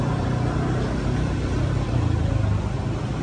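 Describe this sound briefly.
Steady low hum of an engine running, with a few faint high chirps over it.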